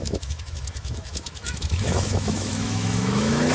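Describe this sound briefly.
Rock bouncer buggy engine revving hard under load.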